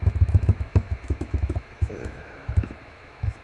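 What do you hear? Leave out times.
Typing on a computer keyboard.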